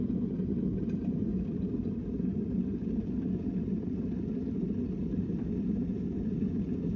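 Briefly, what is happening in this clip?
Stainless-steel electric kettle with a temperature display heating water to the boil with a steady low rumble.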